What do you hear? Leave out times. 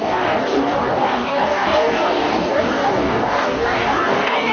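Chatter of many spectators talking at once, overlapping voices at a steady level with no single voice standing out.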